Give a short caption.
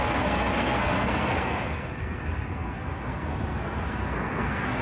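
Toronto Transit Commission city buses driving past in street traffic, engines and tyres swelling up and fading away several times as each vehicle passes.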